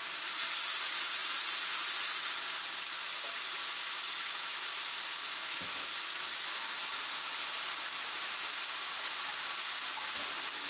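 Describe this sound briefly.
Barbecue-marinated chicken breast fillets sizzling steadily on the hot griddle plate of a smokeless table grill.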